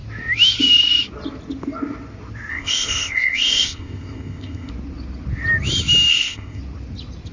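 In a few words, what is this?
whistle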